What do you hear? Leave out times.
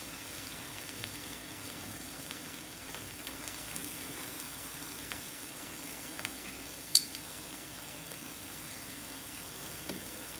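Clam broth sizzling in a frying pan with spaghetti being tossed through it, the sizzle fading slowly.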